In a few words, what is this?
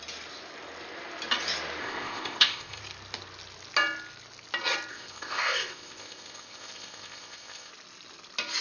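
spatula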